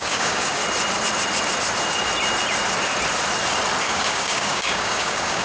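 Steady outdoor background hiss with a faint, thin, high steady tone, and one sharp click near the end.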